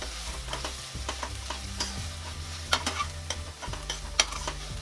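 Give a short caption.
Chopped onions with chilli-ginger-garlic paste sizzling in hot oil in a stainless steel pan, stirred with a steel spoon that scrapes and clicks against the pan at irregular intervals.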